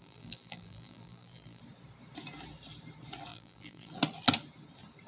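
Hands handling a 1955 KMZ Zenit-S film camera while loading film: light scraping and small clicks of the metal body and cover. A little past four seconds in come two loud sharp mechanical clicks in quick succession, and another click just before the end.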